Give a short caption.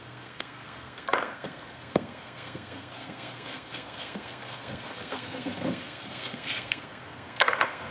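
A paintbrush and cloth scrubbing and wiping watery acrylic wash on the wooden walls of a dollhouse. Light rubbing throughout, with a few sharp taps scattered through as the brush and model are handled.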